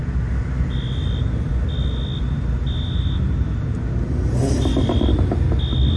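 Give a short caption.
Low engine and exhaust rumble from modified cars pulling away.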